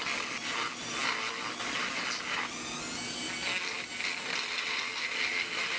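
Handheld rotary tool running at high speed, its burr grinding out a drilled hole in a small metal bolster block clamped in a vise: a steady high-pitched grinding hiss.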